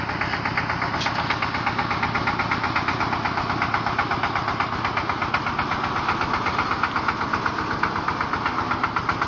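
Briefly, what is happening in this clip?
Diesel engine of a four-wheel self-propelled boom lift running with a rapid, even beat.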